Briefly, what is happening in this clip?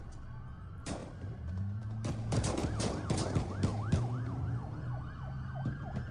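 Emergency-vehicle siren wailing in slow sweeps, rising and falling in pitch, over a steady street rumble.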